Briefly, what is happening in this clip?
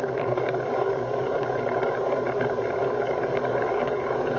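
Road bicycle rolling slowly uphill on asphalt: a steady, muffled rumble of tyres and frame carried up through the handlebar-mounted camera.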